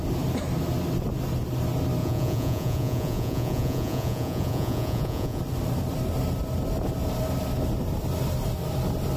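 Speedboat's twin Honda outboard motors running steadily under way, a constant engine hum under the rush of wind and water along the hull.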